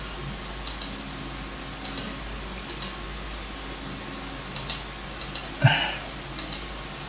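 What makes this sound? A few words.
computer mouse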